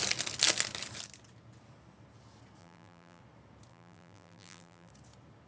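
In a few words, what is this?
card pack wrapper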